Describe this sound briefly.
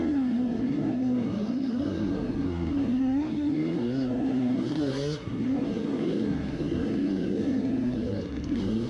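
Dirt bike engine revving up and down, its pitch rising and falling again and again as the rider works the throttle over rocky ground.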